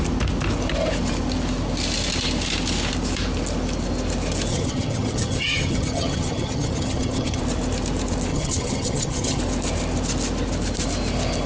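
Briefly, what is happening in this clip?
Dry rub shaken from a plastic seasoning shaker bottle.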